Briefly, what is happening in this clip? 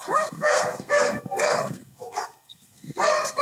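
A dog barking in a run of short barks.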